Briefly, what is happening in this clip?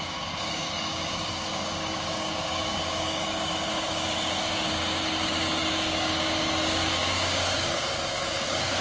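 Large diesel harvest machinery running steadily under load.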